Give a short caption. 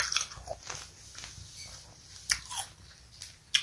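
Biting into and chewing a crunchy unripe green sour plum.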